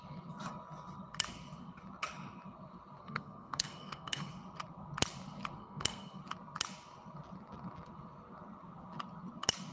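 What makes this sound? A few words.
computer fan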